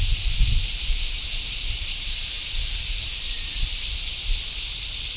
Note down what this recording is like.
Cicadas sound, Crowing sound, In the cemetery